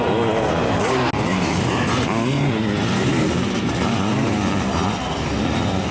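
Several sidecar motocross outfits' engines revving hard, their pitches rising and falling and overlapping as the machines accelerate and shift through the corners.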